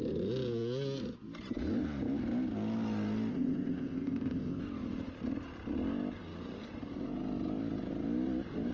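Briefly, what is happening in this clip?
Dirt bike engine heard from the rider's seat as it is ridden along a rocky trail.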